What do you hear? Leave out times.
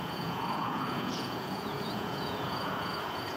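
Crickets trilling steadily in two continuous high tones over a soft outdoor hiss.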